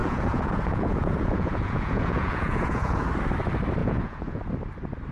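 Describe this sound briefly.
Wind buffeting a bike-mounted 360 camera's microphone while cycling.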